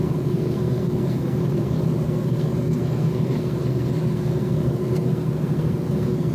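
Freight train cars rolling slowly past, heard from inside a car: a steady low rumble.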